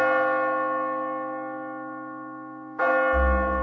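A bell struck twice, about three seconds apart; each strike rings with many steady tones and slowly fades. A deep low drone comes in shortly after the second strike.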